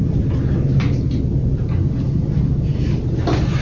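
A few faint light knocks and rustles from handling the cardboard filler board and the hardener tube, one about half a second in and one near the end. Under them runs a steady low background hum.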